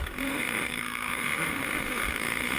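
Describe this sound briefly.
KTM 350 SX-F four-stroke single-cylinder motocross engine being ridden hard, its pitch rising and falling over and over as the throttle opens and closes through the gears, with a few sharp knocks along the way.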